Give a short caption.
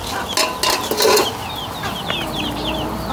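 Chicks peeping nonstop in many short, falling chirps.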